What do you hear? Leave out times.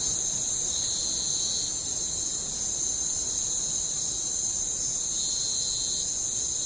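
Insect chorus: a steady, unbroken high trill.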